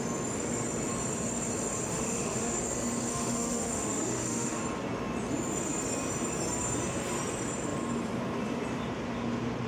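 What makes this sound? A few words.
train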